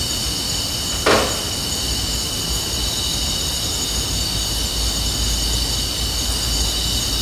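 Boosted night recording of steady cricket chirring over hiss and a low rumble. About a second in, a single short, sharp sound drops quickly in pitch, the loudest moment, presented as the sound to listen for.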